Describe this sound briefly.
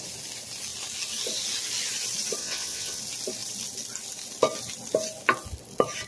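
Snow peas and garlic sizzling in a hot stainless steel wok.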